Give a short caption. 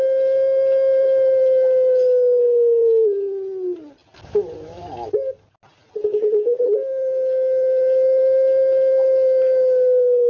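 A puter pelung, a domestic collared dove bred for long calls, cooing.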